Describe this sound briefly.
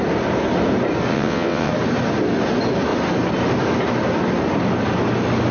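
Preserved British Rail diesel locomotive running loud and steady as its train passes.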